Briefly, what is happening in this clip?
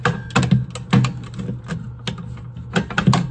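Many irregular clicks and taps of a fold-out hex key working the reset screw of a Siemens manual fire alarm pull station, a reset that has to be screwed round rather than given one turn. A steady low hum runs underneath.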